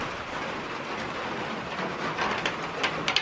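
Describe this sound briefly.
Steady rain falling on a corrugated metal shed roof, heard from inside.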